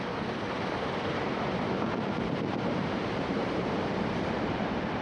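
A Class 455 electric multiple unit passing close by on the track below, a steady rushing of wheels on rail that builds a little in the first second and then holds.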